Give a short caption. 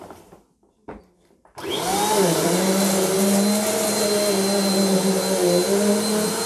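Bagless upright vacuum cleaner running on carpet.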